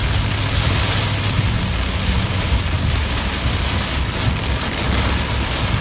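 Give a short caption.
Heavy rain drumming on a car's windshield and roof, heard from inside the moving car, over a low steady rumble of engine and wet tyres.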